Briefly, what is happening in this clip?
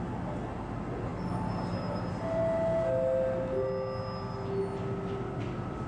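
MTR Island Line metro train pulling into the platform and braking.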